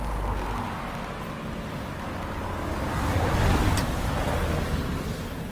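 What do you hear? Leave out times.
A road vehicle passing on the adjacent road.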